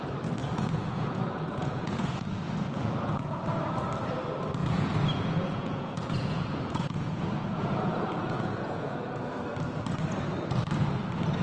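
Volleyballs being spiked, with several sharp slaps of ball on hand and ball on court floor a second or more apart, echoing in a large indoor hall over a steady background din.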